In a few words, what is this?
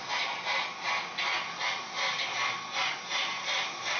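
model train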